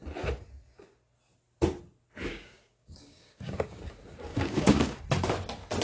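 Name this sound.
movement noise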